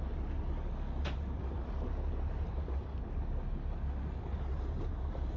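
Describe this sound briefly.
Wind buffeting the microphone on a boat at sea: a steady low rumble under a wash of open-water noise, with a few sharp clicks of handling the rod, reel and tackle.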